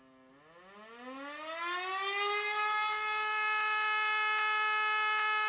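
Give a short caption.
E57 electromechanical siren sounding the German 'Feueralarm' signal.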